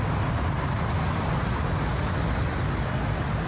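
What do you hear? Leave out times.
Road traffic on a rain-soaked road: tyres hissing through standing water in a steady wash.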